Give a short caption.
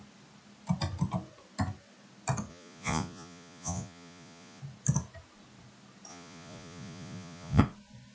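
Computer keyboard being typed on.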